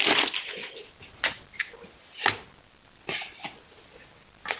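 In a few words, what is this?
booster pack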